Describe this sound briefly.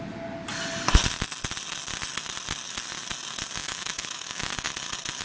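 Wire-fed arc welding torch on an automatic welding carriage: after a low hum.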